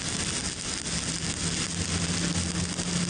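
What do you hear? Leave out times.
Stick (shielded metal arc) welding arc, crackling and sizzling steadily as a flux-coated electrode burns along a horizontal joint in steel plate.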